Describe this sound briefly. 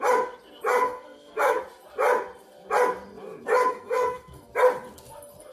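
Weimaraner barking steadily at a plush toy dog Christmas decoration.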